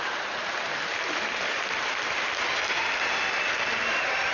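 Theatre audience applauding a punchline, the clapping swelling a little after about two seconds.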